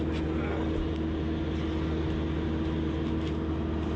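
Kubota excavator's diesel engine running at a steady speed, with a few short sharp clicks or clinks over it.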